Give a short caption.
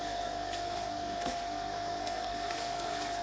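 A steady electrical hum with a constant mid-pitched whine, over a few faint scrapes of a metal spoon stirring sugar into plum pulp in a stainless steel saucepan.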